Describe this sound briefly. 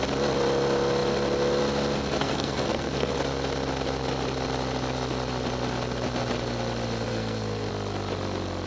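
Motorcycle engine running at steady revs under way.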